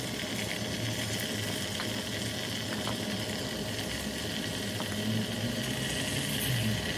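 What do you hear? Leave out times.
Raw potato slices gently sizzling in olive oil in a frying pan as they are laid in one by one. The sizzle is faint and even, with a few small ticks scattered through it.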